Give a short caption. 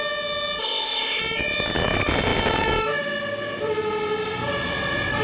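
German fire engine two-tone sirens (Martinshorn) sounding, stepping back and forth between a high and a low note, with two sirens overlapping out of step for a long stretch.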